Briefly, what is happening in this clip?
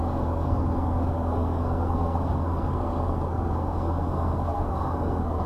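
Engine and tyre noise inside a vehicle's cabin at highway speed.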